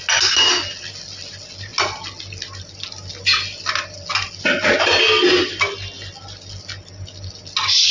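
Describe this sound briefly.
Steel ladle scraping and knocking against a steel kadai as a thick masala gravy is stirred, in irregular clusters of scrapes and clanks.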